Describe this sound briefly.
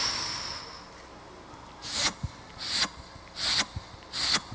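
A woman's breathing close on a headset microphone.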